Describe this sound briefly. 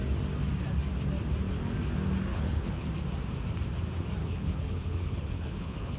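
Steady, high-pitched chorus of cicadas with a fast shimmering pulse, over a low, uneven rumble.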